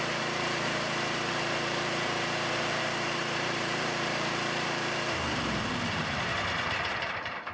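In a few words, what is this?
mower engine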